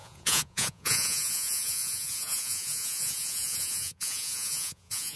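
Karcher SC2 steam cleaner's trigger gun hissing as it jets steam through a small nozzle brush. There are two short puffs about half a second in, then a long steady hiss that cuts out briefly twice in the last two seconds.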